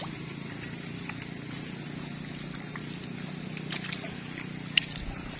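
A small engine running steadily in the background, a low even hum that stops shortly before the end, with scattered faint ticks over it.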